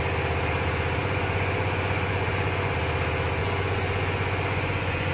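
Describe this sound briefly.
Small engine mounted on an air compressor, running steadily at a constant speed.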